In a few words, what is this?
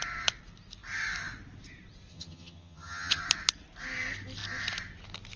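crow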